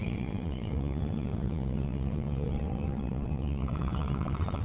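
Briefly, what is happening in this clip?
Wild birds chirping and singing in the trees.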